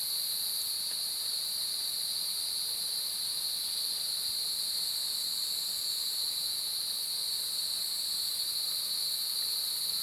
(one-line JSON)
{"title": "魚池鄉五城村, Taiwan - At the edge of the woods", "date": "2016-07-14 05:56:00", "description": "early morning, Cicadas sound, At the edge of the woods\nZoom H2n Spatial audio", "latitude": "23.92", "longitude": "120.88", "altitude": "726", "timezone": "Asia/Taipei"}